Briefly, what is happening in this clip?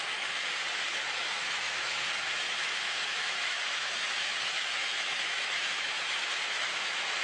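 Two battery-powered Plarail toy trains, E5 Hayabusa and E6 Komachi full sets, running together on plastic track: the steady, hissy whir of their small motors and gears and their wheels on the rails.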